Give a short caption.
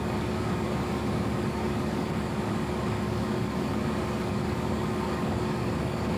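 Single-engine Cessna's piston engine and propeller running steadily in cruise flight, a constant drone with a few steady tones and no change in pitch.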